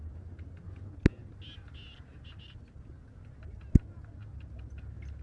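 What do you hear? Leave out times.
Male black francolin calling.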